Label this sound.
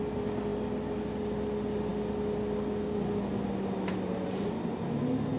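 bus engine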